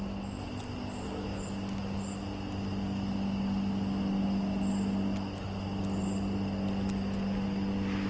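Steady low hum of room tone, with faint high-pitched chirps repeating every half second or so and a few light clicks.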